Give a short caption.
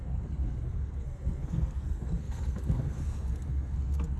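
Cabin sound of a four-wheel-drive pickup truck driving slowly over a bumpy, muddy dirt road.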